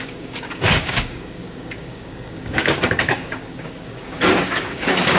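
Grocery items being handled: a few knocks and clatters as packages are set down, with a low thump about a second in, a cluster of clicks around the middle and some rustling near the end.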